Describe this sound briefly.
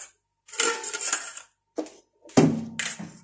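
Metal cup and spoon clinking and scraping against aluminium foil cups and a steel tray in short separate bursts as thick melted soap is scooped and poured into the foil cups.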